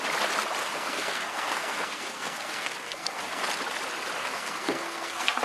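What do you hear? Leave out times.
Sea water rushing and churning along the hull and in the wake of a slow-moving trawler, as a steady hiss. There are a few sharp knocks and clinks.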